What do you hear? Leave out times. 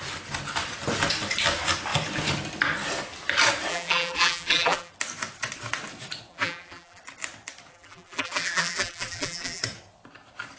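A narrow hand chisel paring and scraping out a groove in a wooden board, with many quick short scraping strokes in runs and a few brief pauses.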